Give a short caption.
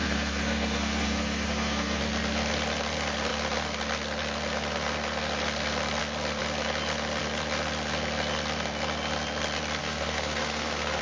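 Valveless pulse jet engine running steadily: a loud, deep, continuous drone.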